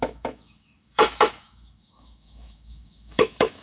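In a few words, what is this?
machete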